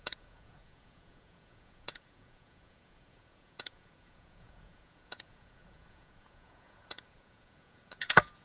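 Sharp single clicks about every one and a half to two seconds, then a louder quick cluster of clicks near the end: air-gun pellets striking around a can target, the last cluster as the can is hit.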